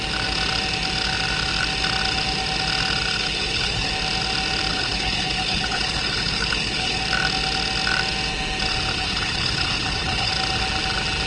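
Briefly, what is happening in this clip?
Maxtor 8051A 41MB hard drive seeking rapidly and continuously under the hdmotion test, its heads chattering back and forth in a fast, buzzing stream of ticks over a steady whine from the spinning platters. The owner describes the drive's bearings as not very good.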